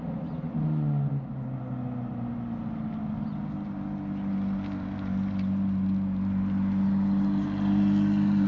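Ferrari F430's V8 running at low, steady revs as the car drives slowly nearer, with a couple of quick steps in pitch about half a second in. It grows gradually louder toward the end.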